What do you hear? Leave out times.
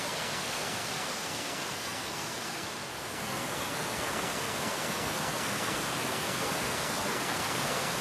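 Mountain creek rushing and cascading over rocks: a steady, even roar of water.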